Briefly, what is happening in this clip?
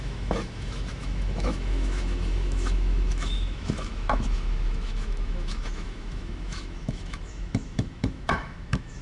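A stone pestle grinding and crushing chilies, shallots and garlic on a clay mortar plate: scraping and rubbing, with scattered sharp knocks of stone on the plate.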